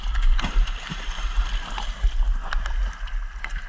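Shallow seawater sloshing and splashing around people wading, with a steady low rumble and a few brief sharp splashes.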